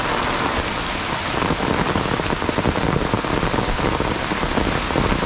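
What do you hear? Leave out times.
Heavy monsoon rain falling steadily on a wet road and its puddles.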